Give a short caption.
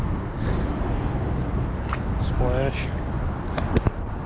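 Steady low rumble of city road traffic, with a faint engine hum in it.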